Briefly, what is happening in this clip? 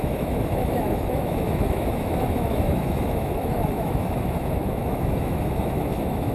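Steady wind rushing over an action camera's microphone in flight under a tandem paraglider: a dense, low rumbling roar with no breaks.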